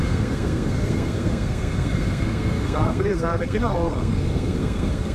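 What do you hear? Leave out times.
Steady rush of wind and road noise on the microphone of a motorcycle riding at speed, with the bike's engine running underneath.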